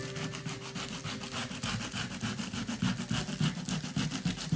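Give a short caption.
Rapid back-and-forth scraping of a hand-held tool over the dried, textured acrylic and oil paint layers of a canvas, scraping the paint back.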